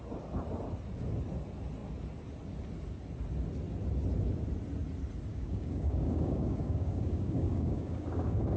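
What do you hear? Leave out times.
Thunder.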